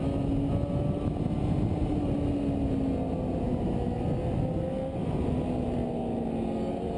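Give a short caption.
Onboard sound of a classic motorcycle's engine under way. Its pitch rises and falls several times as the rider opens and closes the throttle and changes gear through the bends.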